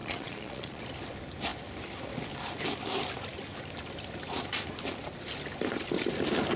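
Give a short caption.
Water sloshing and trickling around a kayak as it is paddled, with a few sharp knocks along the way.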